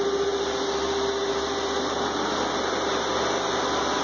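Shop-Vac wet/dry vacuum running steadily with a constant motor whine, its nozzle held at a gap in the floor to suck up seeping floodwater.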